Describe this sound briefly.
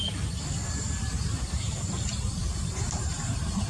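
Rural outdoor ambience.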